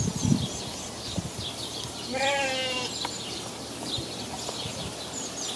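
A goat bleats once, a short wavering call about two seconds in, over faint bird chirps. A few close, dull bumps and rustles come at the start.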